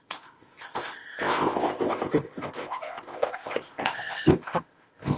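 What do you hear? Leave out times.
Crinkling and rustling of a rolled diamond painting canvas and its clear plastic cover film being unrolled and smoothed flat by hand, in irregular crackles and rubs.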